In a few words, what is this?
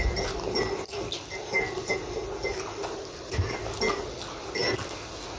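spoon in mug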